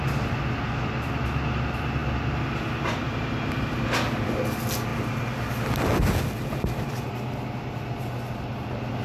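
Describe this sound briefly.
A steady low mechanical hum, with a few sharp knocks later on.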